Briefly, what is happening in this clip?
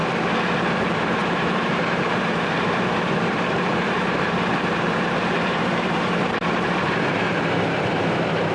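Camaro Z28's stock V8 held at high rpm near top speed, heard from inside the cabin as a steady drone under loud wind and road noise.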